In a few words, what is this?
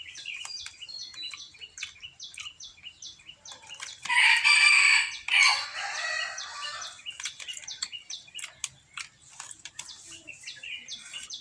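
rooster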